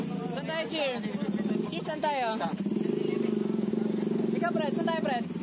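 A motor vehicle engine running steadily with a low hum, with short stretches of talk over it.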